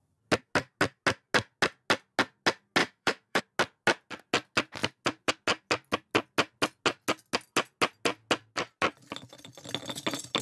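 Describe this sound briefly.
Stone pestle pounding a toy car in a stone mortar.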